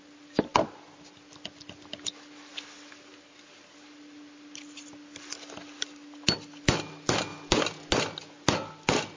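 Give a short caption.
Hammer blows on a steel drift, knocking the magnetic shunt lamination packs out of a microwave oven transformer core with sharp metallic clinks.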